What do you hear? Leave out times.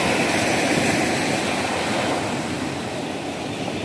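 Small ocean waves breaking and washing up a sand-and-pebble shore.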